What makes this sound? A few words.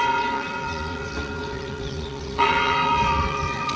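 bell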